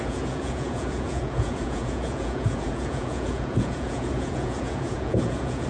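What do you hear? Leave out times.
Wooden rolling pin rolling out chapati dough on a round wooden board.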